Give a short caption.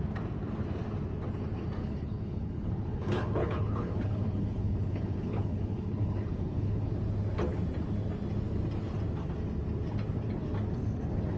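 Demolition excavators' diesel engines running steadily, with scattered metal clanks and short high squeals as steel roof sheeting and framework are torn and dropped.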